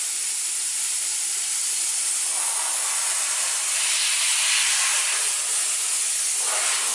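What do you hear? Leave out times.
Monster steam cleaner's handheld nozzle jetting steam onto a plastic dog potty tray grate.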